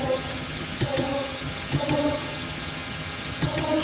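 A few mouse clicks about a second apart as notes are drawn into a piano roll, each followed by a faint short pitched tone.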